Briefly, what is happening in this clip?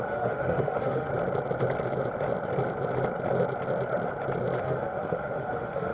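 Riding noise picked up by a camera on a mountain bike on a loose gravel track: tyres rolling over gravel mixed with wind, a steady rushing noise.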